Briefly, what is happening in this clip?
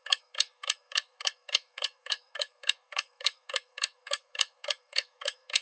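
Clock ticking.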